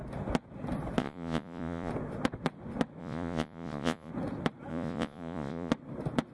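Aerial fireworks going off: a quick, irregular string of sharp bangs and cracks, two or three a second, over a continuous low rumble.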